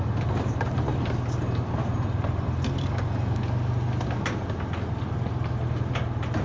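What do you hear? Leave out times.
Miniature zoo train running slowly into its station: a steady low engine drone, with scattered clicks and rattles from the cars, heard from aboard an open car.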